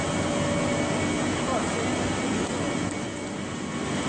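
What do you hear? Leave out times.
Rice husk pellet mill production line running: a loud, steady machinery drone with a few steady hum tones through it.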